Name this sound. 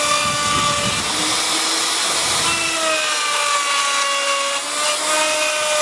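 router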